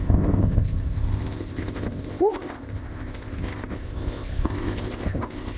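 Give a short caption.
Mountain bike descending a rough dirt trail at speed, heard from a chest-mounted camera: a steady rush of wind on the microphone over the rumble of tyres on dirt and frequent knocks and rattles from the bike over bumps.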